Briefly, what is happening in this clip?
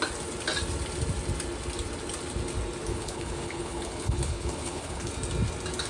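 Noodles stir-frying in a hot wok: a steady sizzle with a metal spatula scraping and clacking against the pan, a few loud knocks early on.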